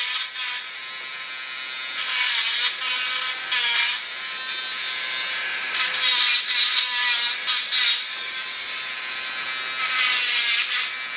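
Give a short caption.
Hand-held electric engraving tool buzzing against the metal of a VW 002 transaxle in repeated short bursts as it scribes reference marks onto the adjustable brackets.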